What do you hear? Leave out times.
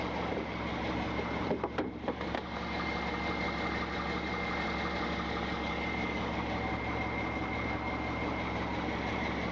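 Heavy tow truck's engine idling steadily.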